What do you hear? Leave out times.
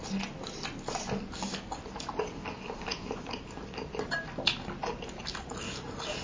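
Close-miked eating: a metal fork clinking and scraping against glass bowls while spicy seblak noodles and broth are slurped and chewed.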